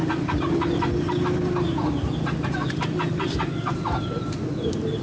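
Chickens clucking in short separate calls over a low steady hum.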